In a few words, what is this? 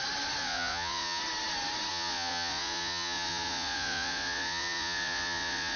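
drone motor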